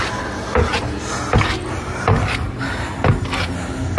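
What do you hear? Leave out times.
Footsteps on the metal steps of a switched-off Schindler escalator.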